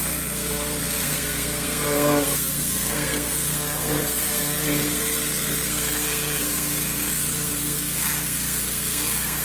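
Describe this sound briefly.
Gas-engine pressure washer running steadily while its wand sprays water onto a wheel, the spray hissing.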